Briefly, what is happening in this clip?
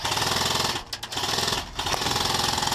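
Airsoft electric rifle firing on full auto: a fast mechanical rattle of gearbox and shots in three long bursts.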